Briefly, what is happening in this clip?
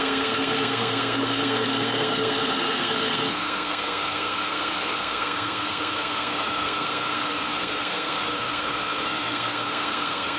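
Belt grinder running with a knife handle pressed against the abrasive belt over the contact wheel, grinding and shaping the handle: a steady whirring hiss with a steady whine.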